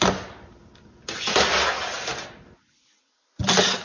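Handling noise of an AR-style rifle's buffer and recoil spring being slid out of the buffer tube: short bursts of metallic scraping and clinking, each starting sharply and fading, with a second of dead silence between the last two.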